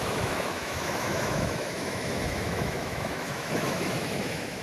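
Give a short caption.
Small sea waves breaking and washing up a sandy beach.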